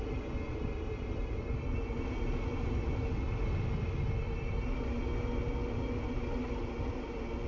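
Steady low rumble of wind and trail noise on the microphone of a mountain bike ride on a dirt trail, with a faint steady hum.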